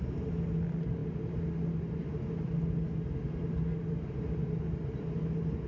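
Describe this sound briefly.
Steady cabin noise of an airliner in flight: a constant low engine drone over the rush of air.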